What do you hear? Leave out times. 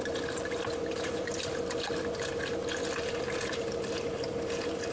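Liquid being poured from a bottle into a smaller container, trickling and dripping with scattered small clicks and glugs. A steady hum runs underneath.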